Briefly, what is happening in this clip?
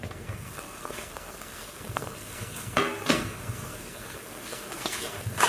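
A large metal soup pot being handled over a wood fire.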